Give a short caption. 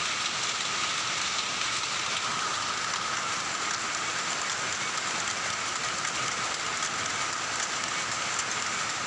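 Many power looms running together: a loud, dense, steady clatter, with a thin high whine running under it.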